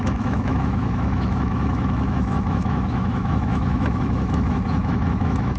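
Mercury outboard motor idling steadily just after being cranked up, a constant low running sound; the owner says she doesn't sound real good.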